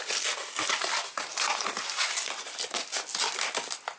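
Tape and packaging on a tightly wrapped parcel being torn and crinkled by hand as it is pried open: a run of irregular sharp crackles and rips.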